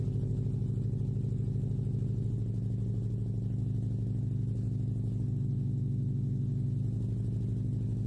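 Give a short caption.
Subaru Impreza WRX's turbocharged flat-four engine idling steadily right after a cold start.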